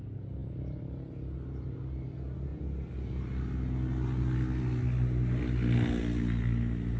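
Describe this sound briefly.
A motor vehicle's engine running and passing by.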